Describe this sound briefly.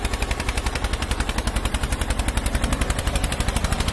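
Homemade model tractor running.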